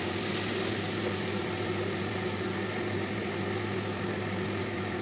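Kitchen extractor hood fan running with a steady, even hum.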